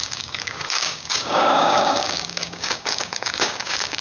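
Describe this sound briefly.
Crinkling and tearing of a trading-card pack wrapper being handled and torn open.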